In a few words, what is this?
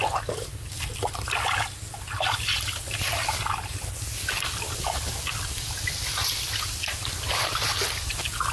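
mud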